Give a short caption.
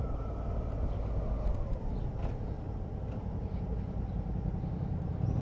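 Motorcycle engine running, heard from on board the bike while riding slowly through a town.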